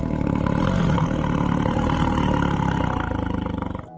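Leopard growling: one long, rough, low growl that pulses faster toward the end and stops abruptly about four seconds in.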